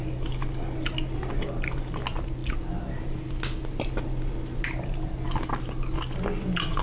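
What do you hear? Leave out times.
Close-miked biting and chewing of a chocolate-coated ice cream bar, with scattered crunches and sharp mouth clicks throughout, over a low steady hum.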